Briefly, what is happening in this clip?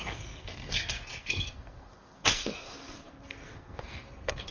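Cordless angle grinder with a cutting disc slicing through a galvanised steel bracket. It makes two cuts.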